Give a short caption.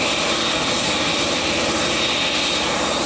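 Twin turbofan jet engines of a Boeing 787 Dreamliner running at taxi power as the airliner rolls toward the camera, a steady loud rush with a thin high whine on top.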